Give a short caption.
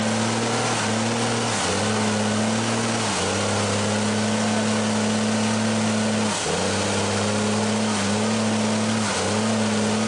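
Diesel engine of a lifted Dodge Ram mega mud truck held at high revs under full load in a mud bog. The revs drop briefly and climb straight back again and again.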